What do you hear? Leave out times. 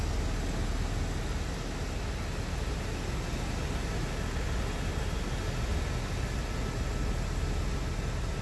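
Helicopter in steady cruise heard from inside the cabin: a loud, unbroken drone of engine and rotor, heaviest in the low end, with a faint steady high whine over it.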